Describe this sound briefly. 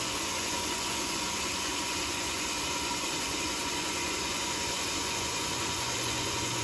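Homemade band sawmill running steadily: a constant machine drone with a thin, steady high whine.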